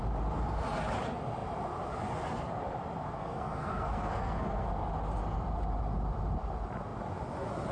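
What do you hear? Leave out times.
Vehicle running, with wind noise on the microphone.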